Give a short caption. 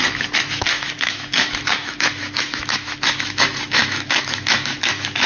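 Hand-held pepper mill grinding black peppercorns.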